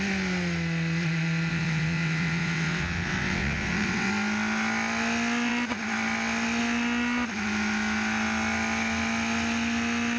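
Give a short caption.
Formula 3 race car's engine heard from onboard at racing speed. The note is high and steady.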